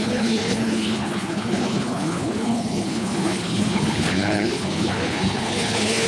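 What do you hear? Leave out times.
Honda CRF150RB dirt bike's four-stroke single-cylinder engine revving up and down as it is ridden around a motocross track, its pitch rising and falling continuously through throttle changes and gear shifts.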